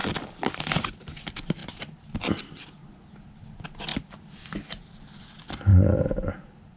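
Trading cards being flipped through by hand: a run of soft ticks and rustles as cards slide off and against each other in the stack. About five and a half seconds in there is a short, lower sound lasting about half a second.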